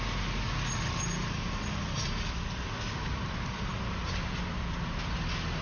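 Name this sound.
truck engine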